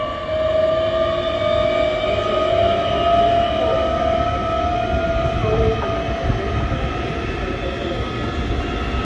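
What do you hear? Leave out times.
Electric passenger train pulling out, its traction motors whining and slowly rising in pitch as it gathers speed, over a low rumble of the wheels on the track.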